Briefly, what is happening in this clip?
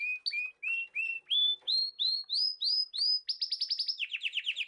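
Budgerigars singing: runs of rapid, repeated chirps and trilling chatter.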